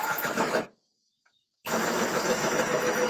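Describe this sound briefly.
Cordless drill with a hole saw cutting through the sheet-metal side shelf of a gas grill.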